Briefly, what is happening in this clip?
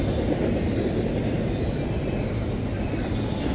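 Double-stack intermodal container train rolling steadily past: a continuous rumble of steel wheels on rail from the passing well cars, with an occasional faint click.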